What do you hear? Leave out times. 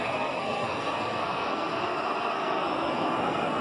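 Steady rushing roar of the Snowbirds' nine CT-114 Tutor jets flying in formation, blended with breaking surf and wind on the microphone.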